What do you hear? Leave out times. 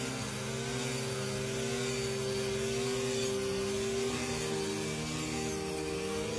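A backpack-mounted small petrol engine drives a shaft-driven rice reaper (brush-cutter type) while it cuts standing paddy.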